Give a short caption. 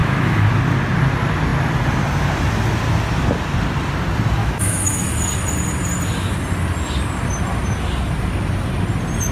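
Road traffic on a busy city road: the steady rumble of car, bus and truck engines and tyres.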